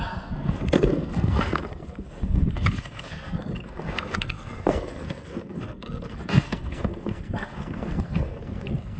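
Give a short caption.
Handling noise on a plastic fishing kayak: irregular knocks, taps and rustles as a just-caught crappie and the lure are handled, over a steady low rumble of wind on the chest-mounted microphone.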